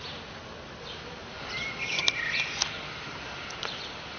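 Kitten crunching dry kibble, a few sharp irregular crunches, with birds chirping faintly in the background.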